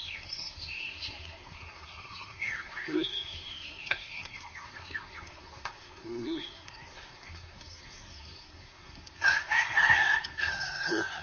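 Small birds chirping through the background, then a rooster crowing loudly near the end: one long crow of about two seconds.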